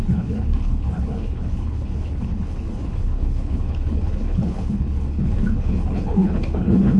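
Jeep Cherokee Trailhawk crawling slowly down a rocky trail: a steady low rumble, a little louder near the end.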